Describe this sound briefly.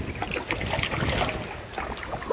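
Kayak paddle dipping and water splashing and dripping around the hull as the boat glides over calm water, in scattered short splashes over a low rumble.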